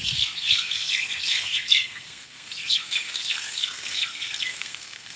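Handfuls of freshly cut grass rustling and crackling as they are scooped up by hand, with bird chirps mixed in.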